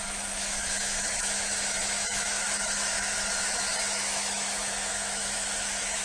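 Electric heat gun running steadily, a constant rush of air over a low hum, as it heats the sealant along the seam of a scooter's footplate to soften it.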